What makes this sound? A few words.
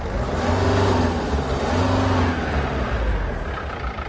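car engine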